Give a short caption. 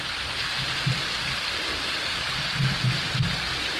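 Water running over rocks: a shallow stream trickling.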